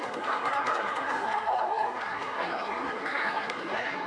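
A crowd chattering, with many voices talking over one another and a few high voices calling out.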